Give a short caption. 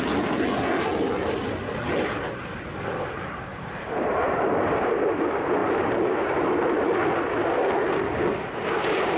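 Jet engine noise from military fighter jets flying past, an F-35 in the first part.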